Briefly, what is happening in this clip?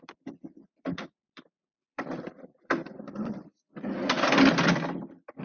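A person's voice in short, choppy stretches with gaps between them, over a video call connection, mixed with brief knocks.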